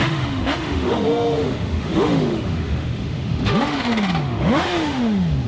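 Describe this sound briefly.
Sport motorcycle engines idling.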